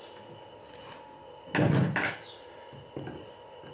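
Knocks and clunks of workbench handling: a loud knock just under two seconds in with a second right after it, then a lighter knock near the end, as a screwdriver is picked up off the wooden bench and the 3D-printed plastic sanding bow is handled.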